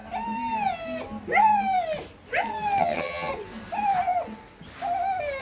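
Dog whimpering: a run of about six short, high cries, roughly one a second, each rising quickly and then sliding down in pitch.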